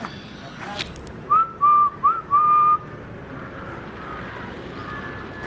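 A person whistling four short notes, the first and third swooping up and back down, the second and fourth held level, over a steady outdoor background hiss.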